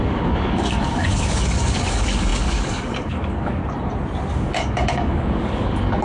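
Diesel fuel poured from a small plastic cup through a funnel into a go-kart's tank, a steady pouring hiss for a few seconds, followed by a few light knocks of the cup against the funnel near the end.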